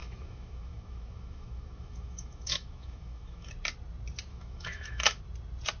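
Scattered faint scrapes and clicks of old battery adhesive being scraped and peeled off the inside of a MacBook Pro's aluminium case, a few short strokes over several seconds, with a low steady hum underneath.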